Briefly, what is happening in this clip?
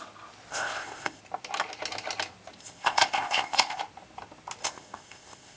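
Irregular light clicks, taps and short scrapes of hand-fitting parts on a wood lathe that is not running: a homemade revolving centre on the tailstock, with a leather-faced wooden cup, brought up against a turned wooden piece.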